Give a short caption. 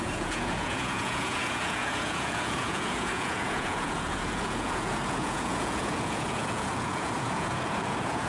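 Volvo articulated lorries going past on the road.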